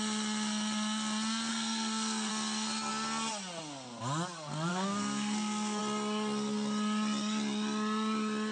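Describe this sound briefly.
Chainsaw running at high revs with a steady pitch.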